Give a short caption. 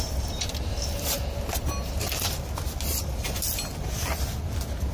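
Metal hand tools clinking and rattling as they are handled: irregular sharp clinks, a few with a short metallic ring, over a steady low rumble.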